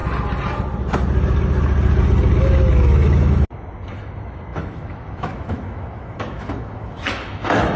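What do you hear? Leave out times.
Skateboard sounds: sharp clicks and knocks of a board popping and landing, with wheels rolling on concrete.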